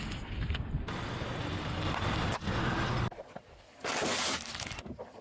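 Car tyre rolling over and crushing small objects, one after another in short clips cut together: cracking, breaking and crunching, with the loudest break about four seconds in.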